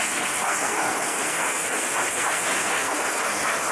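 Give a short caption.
Dry ice blaster firing compressed air and dry ice pellets through a narrow nozzle wand at an alloy wheel's hub and crevices: a steady, unbroken hiss.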